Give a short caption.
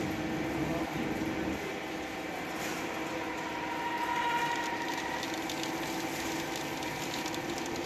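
CNC lathe turning a metal workpiece: the spindle runs steadily with a few held tones while the tool cuts, giving many small clicks.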